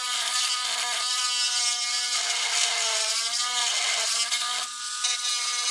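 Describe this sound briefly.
Small handheld electric rotary tool switched on and grinding the cut edges of a hard plastic model car body with a grinding bit: a steady motor whine under a gritty scraping, the pitch sagging briefly several times as the bit is pressed into the plastic.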